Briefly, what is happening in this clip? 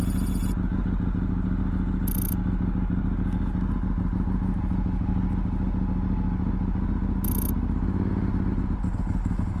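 Ducati 748R's L-twin engine running as the bike is ridden at low speed.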